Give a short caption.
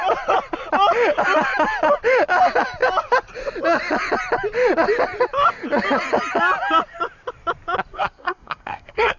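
Loud human laughter in long runs of short, rapid bursts.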